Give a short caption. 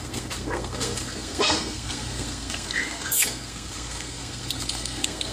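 Three-week-old goldendoodle puppies yipping and whimpering: a few short high cries.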